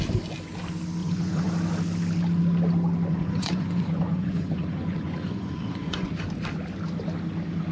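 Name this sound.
boat motor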